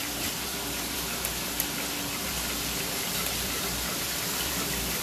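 Steady patter and hiss of running seawater from the hoses and live tanks of a seafood stall.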